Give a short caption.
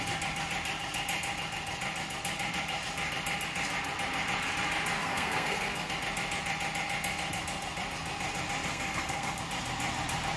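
Electric tyre-changer machine.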